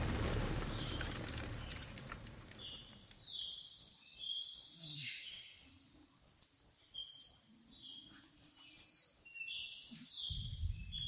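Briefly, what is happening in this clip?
Night insect chorus.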